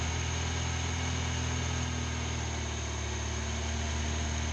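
A Moskvich 2140's UZAM-412 four-cylinder petrol engine runs steadily at a raised speed of about 2000 rpm. Its vacuum advance is disconnected while the distributor is turned to set the ignition timing by ear.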